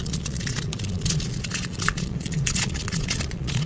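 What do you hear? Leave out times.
Foil wrapper of a Fortnite Series 3 trading card pack crinkling and tearing as it is ripped open and the cards slid out.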